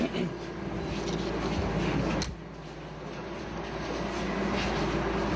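Indistinct, noisy bustle of a crowd moving and murmuring close around the microphone in a packed room, over a steady low hum. The noise dips for a moment about halfway through.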